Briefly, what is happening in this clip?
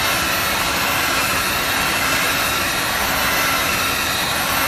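Electric heat gun running steadily: an even rush of blown air with a faint motor hum, aimed at a 2-inch PVC pipe ring to soften it.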